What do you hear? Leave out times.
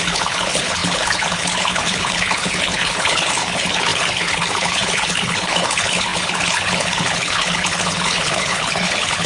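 Koi pond water splashing and trickling steadily, with a constant low hum underneath.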